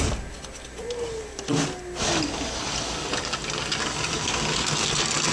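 A sliding glass door rolling along its track, a dense clicking rattle that builds steadily louder toward the end, after a sharp knock a little under two seconds in.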